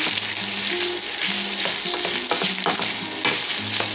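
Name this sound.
frying food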